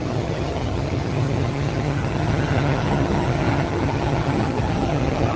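Wind buffeting the microphone: a low, rushing noise with no tone in it, growing gradually louder.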